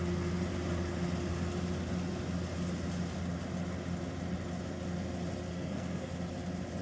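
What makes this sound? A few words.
combine harvester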